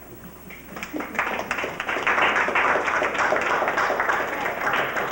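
Small audience applauding, the clapping starting about half a second in and going on steadily.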